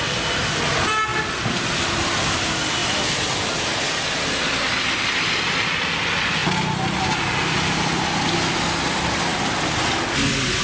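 Street traffic on rain-wet roads: a steady hiss of tyres and engines, with a vehicle horn tooting briefly about a second in and a longer, lower horn-like tone from about seven seconds in.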